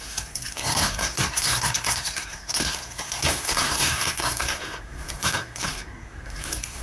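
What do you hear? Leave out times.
Excess craft vinyl being peeled off a cutting mat and weeded, crackling and crinkling in irregular bursts with small ticks and taps.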